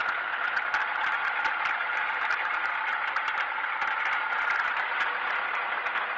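YaMZ-238 V8 diesel of a Ural truck idling steadily, heard close from underneath near the sump and belt drive, with a dense run of clattering ticks over the engine's steady running.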